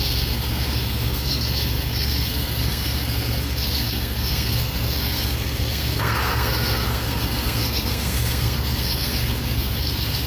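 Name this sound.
cricket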